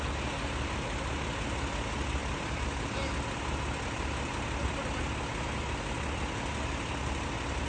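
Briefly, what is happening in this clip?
Heavy diesel vehicles idling in street traffic: a steady low engine rumble with a steady whine held throughout.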